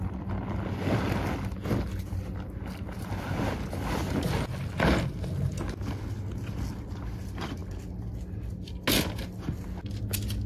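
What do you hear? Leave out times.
A series of sharp knocks.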